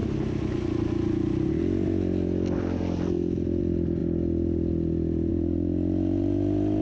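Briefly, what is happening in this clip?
Yamaha Warrior 350 quad's single-cylinder four-stroke engine running under way. Its pitch rises and falls with the throttle.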